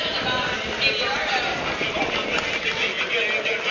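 Quad roller skate wheels clattering and striding on a hard gym floor as a pack of skaters jostles, with many voices shouting and talking over it.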